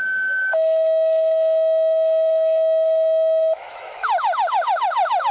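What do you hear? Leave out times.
Fire dispatch radio paging tones.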